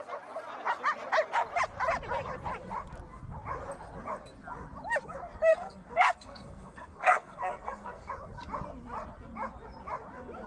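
Many Siberian laika hunting dogs barking and yelping together, short sharp calls overlapping without a break, with a few louder yelps about six and seven seconds in.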